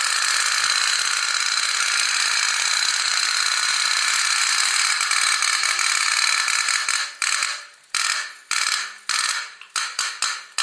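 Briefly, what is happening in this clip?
Otok-otok pop-pop steam boat toy running: its aluminium boiler, heated by a cotton wick burning cooking oil, makes a fast, continuous tok-tok-tok clicking as steam pulses push the boat along.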